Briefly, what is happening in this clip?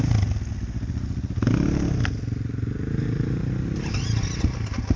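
A few light clicks.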